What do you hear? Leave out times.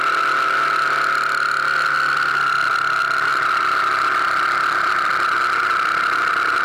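BMW R1200GS Adventure's boxer-twin engine running steadily at cruising speed.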